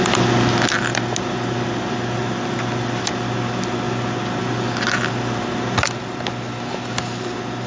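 Pet parrots, one a Meyer's parrot, moving about on a jacket: a few sharp clicks and taps, clustered about a second in and loudest about six seconds in, over a steady low electrical hum.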